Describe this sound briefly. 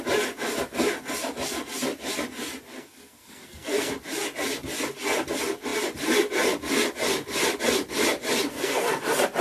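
Wooden floorboards being hand-sanded.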